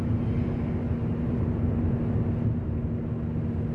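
Steady road and engine noise heard inside the cabin of a Fiat Linea driving at highway speed: an even low rumble with a constant hum.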